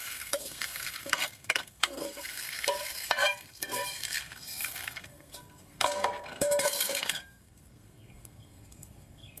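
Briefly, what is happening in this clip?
Freshly roasted coffee beans poured from a metal pan into a plastic bowl, rattling in several pours, with clinks and knocks of the metal pan throughout.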